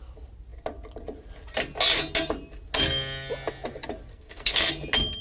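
Steel brake spring tool levering a drum brake return spring off its anchor pin: scattered metallic clicks and scrapes against the shoes and backing plate, with a brief metallic squeal about three seconds in and a short ring near the end.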